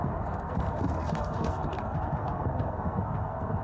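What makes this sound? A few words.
horse hooves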